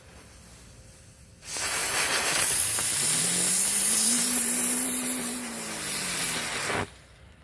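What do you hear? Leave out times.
Ground-spinner firework (Comet Geisterstunde) burning on concrete.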